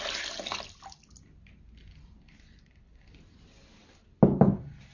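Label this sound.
water tap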